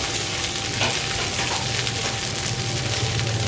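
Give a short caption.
Ghee sizzling under a dosa on a hot tawa while it is brushed over the crêpe. The sizzle is steady.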